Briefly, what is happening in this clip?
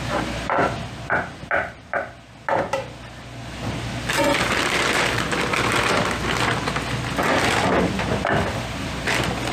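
Kitchen prep on a wooden cutting board.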